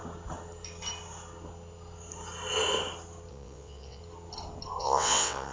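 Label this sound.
spoon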